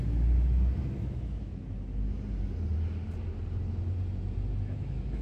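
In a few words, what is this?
vehicle engine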